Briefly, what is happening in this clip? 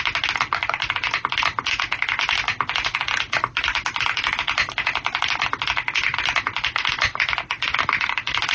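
Fast, continuous typing on an Owlab Mr.Suit mechanical keyboard fitted with KTT FBB F1 switches lubed with Krytox 205g0, GMK Serenity keycaps and EPT plate foam. It is a dense run of keystrokes with a couple of brief pauses.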